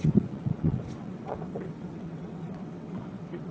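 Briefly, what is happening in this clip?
Land Rover Discovery 2 engine running low and steady, heard from inside the cab.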